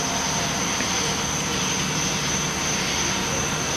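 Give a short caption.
Steady background hiss with a constant high-pitched insect trill over a low hum.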